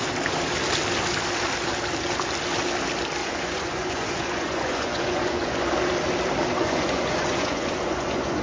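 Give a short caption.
Fishing boat's engine running steadily under way, with water rushing and splashing along the hull.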